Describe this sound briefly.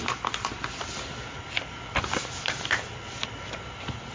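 Sheet of paper rustling and crackling as it is folded into a paper airplane and its creases are pressed flat on a wooden floor.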